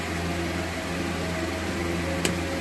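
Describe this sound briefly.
Steady low hum under a few light clicks and taps as wires and a screwdriver are worked into the terminals of plastic-bodied contactors.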